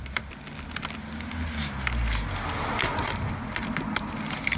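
Hands handling a JVC GR-C1E camcorder as its viewfinder cable is pushed into place: rubbing and a low rumble of handling on the microphone, with a few sharp clicks and knocks, most around three to four seconds in.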